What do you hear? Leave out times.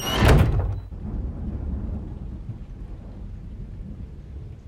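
A thunderclap.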